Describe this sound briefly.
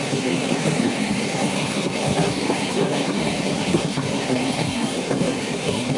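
An LHB sleeper coach running at speed, heard from inside: a steady rumble and rush of wheels on rail.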